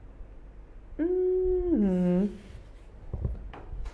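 A person humming one long note of about a second, which then slides down to a lower pitch. A few faint taps of handling follow.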